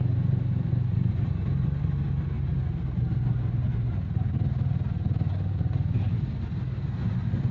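Engine of a moving road vehicle running steadily at cruising speed: a low, even drone.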